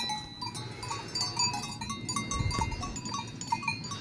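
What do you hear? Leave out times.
Several livestock bells worn by grazing Haflinger and draft horses, clanking irregularly and ringing on as the animals move.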